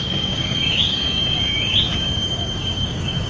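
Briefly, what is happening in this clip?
Steady high insect trilling in several pitches.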